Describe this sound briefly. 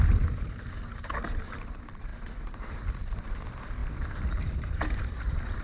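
Wind buffeting an action-camera microphone and mountain-bike tyres rolling over a dirt trail, the rumble swelling and fading with speed.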